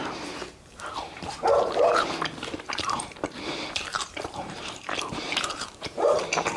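Eating sounds: chewing and lip smacking on French fries. Two short pitched throat or mouth sounds come about one and a half seconds in and again near the end.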